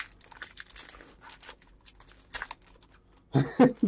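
Foil wrapper of a trading-card pack being torn open and crinkled by hand, a run of irregular crackles.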